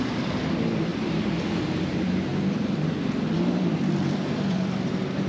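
City street traffic: motor vehicle engines running and passing over a steady wash of road noise.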